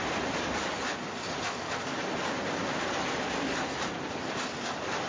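Freight wagons of a timber train rolling past at speed: a steady rush of wheels on rail, broken by repeated sharp clicks, often in quick pairs, as the wheels cross rail joints.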